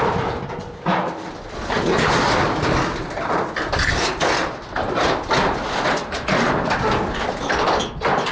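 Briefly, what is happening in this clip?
Rustling, scraping and knocking from people moving through brush and shifting cover boards and debris.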